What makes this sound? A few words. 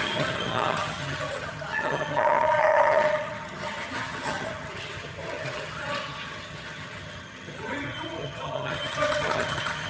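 dog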